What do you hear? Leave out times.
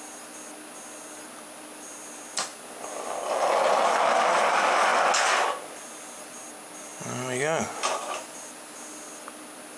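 A click.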